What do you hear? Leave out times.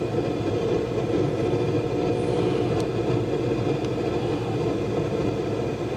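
Newly installed BOSS BV9364B head unit playing through the car's speakers while its volume, bass and treble are adjusted: a steady, even, noisy sound with no clear beat.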